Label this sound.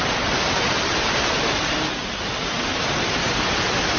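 hiss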